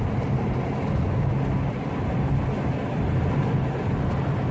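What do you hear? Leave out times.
Car driving at steady highway speed, heard from inside the cabin: a constant engine drone under road and wind noise.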